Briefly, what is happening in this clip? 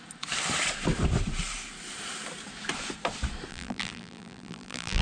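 A few clicks and knocks in the car cabin.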